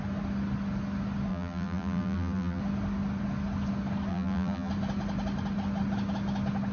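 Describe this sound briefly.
A steady low hum on one unchanging pitch, over a constant wash of outdoor noise.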